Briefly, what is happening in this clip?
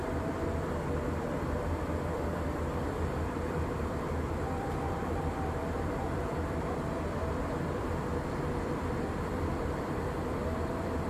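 Steady cabin noise inside a UNI Air Airbus A321-211 in flight: a deep, even rumble of airflow and its CFM56 jet engines with a constant hum running through it.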